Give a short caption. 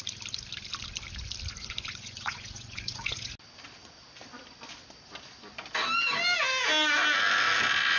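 Water running from an outdoor tap into a plastic basin, with small knocks and splashes of a cloth being washed.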